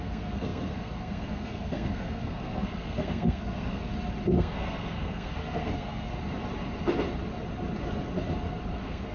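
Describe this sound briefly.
JR 313-series electric train running, heard from inside the driver's cab: a steady rumble of wheels on rail with a few sharp knocks now and then.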